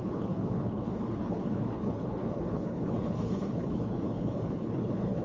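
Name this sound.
car air conditioner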